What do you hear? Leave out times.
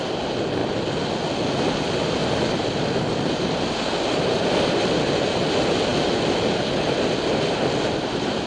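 Wind rushing over a helmet-mounted camera's microphone, mixed with the rolling noise of a mountain bike's tyres on a dirt trail during a descent.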